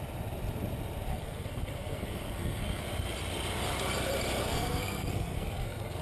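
Small motorcycle taxi engines running while riding, heard as a steady rumble mixed with wind and road noise.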